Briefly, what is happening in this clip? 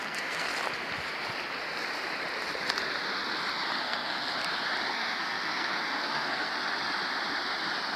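Creek water flowing, a steady rushing wash.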